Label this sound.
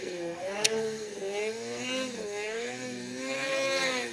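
snowmobile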